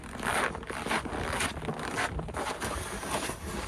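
Snow pusher with a wide plastic blade scraping and shoving through snow in a run of short, irregular strokes.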